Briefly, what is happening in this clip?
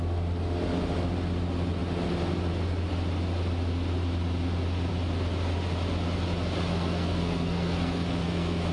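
The Super Decathlon's four-cylinder Lycoming engine and propeller droning steadily, heard inside the cockpit.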